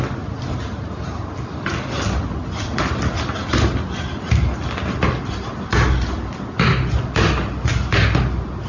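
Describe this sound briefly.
Under-inflated Adidas Predator football being touched and dribbled with bare feet on a tiled floor: irregular thuds of foot touches and floor bounces.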